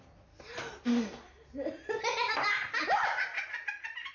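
A woman and a girl laughing together: a few short breathy bursts, then about two seconds in a loud, rapid fit of laughter.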